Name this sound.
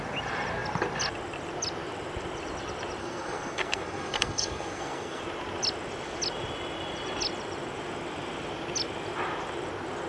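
silverbill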